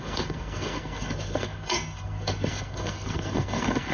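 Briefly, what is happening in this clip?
A fabric seat cover being pulled and tugged over a vehicle's rear bench seat: rustling cloth with scattered knocks and sharp clicks.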